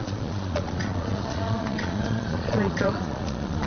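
Steady low hum of supermarket glass-door freezer cabinets running, under an even background noise, with a few brief voices and light clicks.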